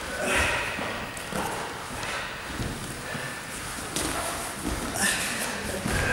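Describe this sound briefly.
Two people grappling on gym mats: heavy cotton uniforms rustling and rubbing, bodies shifting and thudding on the mat.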